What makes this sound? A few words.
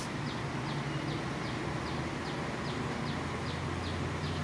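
chirping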